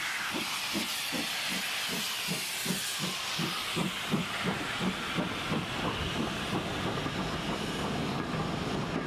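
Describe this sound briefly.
GWR 4-6-0 steam locomotive starting a train, with a loud hiss of steam from its open cylinder drain cocks. Its exhaust beats come faster and faster as it gathers speed.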